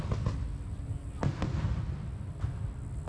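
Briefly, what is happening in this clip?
Aerial firework shells bursting with sharp reports over a continuous low rumble.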